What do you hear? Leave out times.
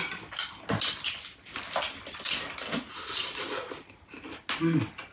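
Cutlery clinking against dishes during a meal: a series of scattered sharp clicks.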